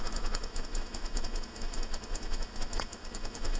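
Computer mouse clicking: a run of faint clicks, with one louder sharp click about three seconds in.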